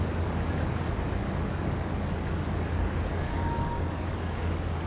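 Steady low drone of a large vehicle carrier's engines as the ship passes, over a hiss of wind and moving water.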